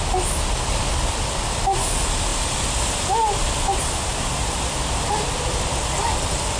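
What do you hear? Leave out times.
Siberian Husky puppy giving short, scattered whines and yelps, each a brief bent note, over a steady low rumble.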